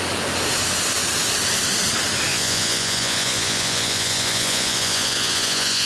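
Fire hose nozzle spraying a wide fog stream of water onto a burning vehicle: a steady hiss of spray and steam, a little louder near the end.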